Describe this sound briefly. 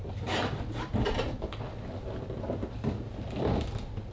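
Large cardboard box being handled: turned over, its flaps pulled open, with a handful of dull thumps and knocks.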